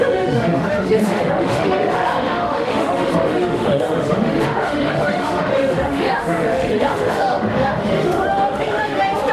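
Many people talking at once in a large room: a steady hubbub of overlapping conversations in which no single voice stands out.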